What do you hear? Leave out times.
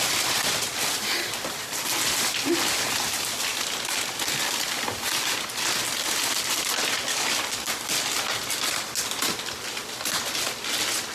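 Plastic wrap crinkling and crackling as it is pulled and peeled off a compressed memory foam mattress, with scattered sharp clicks.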